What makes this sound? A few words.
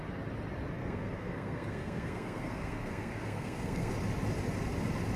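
background noise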